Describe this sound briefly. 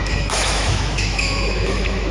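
Badminton doubles rally.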